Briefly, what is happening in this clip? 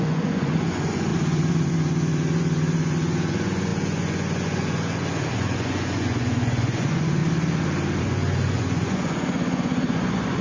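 A homemade go-kart's small engine running steadily.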